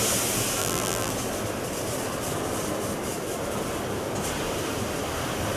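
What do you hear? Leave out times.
Winterhalter GS 640 commercial dishwasher running its wash cycle.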